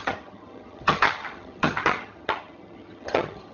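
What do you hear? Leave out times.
Air hockey rally.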